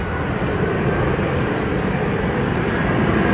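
Jet airliner's twin engines on final approach to land, a steady rumble that grows louder as the aircraft nears the runway.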